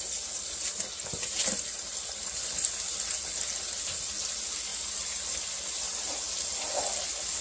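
Bacon frying in a nonstick skillet: a steady sizzle of hot fat, with a few faint knocks about one and a half seconds in as sliced onion is dropped into the pan by hand.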